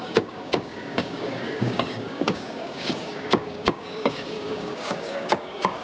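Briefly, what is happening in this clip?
Chinese cleaver chopping cabbage on a thick wooden chopping block.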